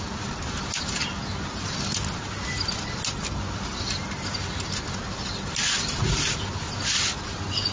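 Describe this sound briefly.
Scattered sharp clicks and brief rustles of hands working a plastic wiring connector at a car's ignition coil, engine off, over a faint steady background.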